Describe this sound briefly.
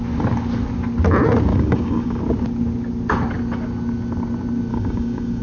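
Clicks and knocks from handling the motorcycle's controls and the mounted camera.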